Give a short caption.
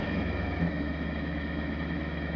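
The 1298 cc engine of a Norma sports-prototype race car idling steadily, heard from on board the car.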